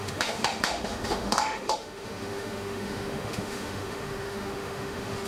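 A large metal spoon clinking against a stainless steel bowl and scraping filling into a plastic piping bag, several sharp clicks in the first two seconds. After that, only a steady low hum.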